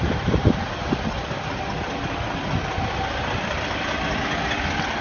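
Steady vehicle rumble, with a few dull thumps in the first second.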